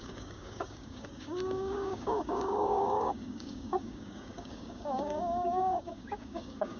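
Hens calling: two drawn-out calls, the first about one and a half seconds in and a shorter one past the halfway mark, with a few short clicks between.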